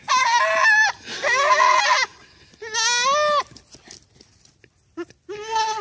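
Goat kid bleating repeatedly: about five wavering calls, each under a second long, with short gaps between them and a longer pause before the last one.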